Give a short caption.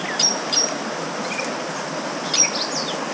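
Steady rush of a small creek's running water, with many short bird chirps throughout and a few short clicks.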